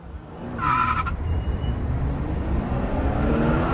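Road traffic with a steady low rumble, a brief high squeal about a second in, then a car engine revving up, rising in pitch.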